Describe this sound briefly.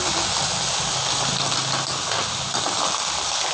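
Cooked green mussel shells clacking together and a metal ladle scraping an aluminium pan as a big batch of sautéed mussels is stirred, over a steady sizzling hiss from the hot pan.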